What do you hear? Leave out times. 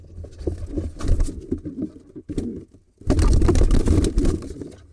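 A barn owl attacking pigeons inside a wooden nest box: several loud bursts of scuffling, wing flapping and knocks against the box walls, with quieter rustling of the nest litter before and after.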